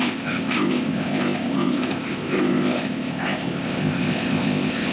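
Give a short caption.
A field of MX2 motocross bikes revving together.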